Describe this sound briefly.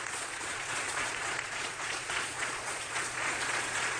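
A congregation applauding: many people clapping at a steady level, greeting a just-completed baptism by immersion.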